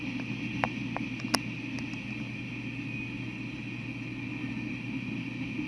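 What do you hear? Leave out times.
Freight train cars rolling past on the rails: a steady rumble of wheels and couplings.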